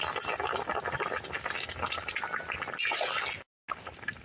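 Curry gravy with fish, taro and potatoes boiling in an open wok, a dense run of bubbling and popping that cuts off suddenly about three and a half seconds in.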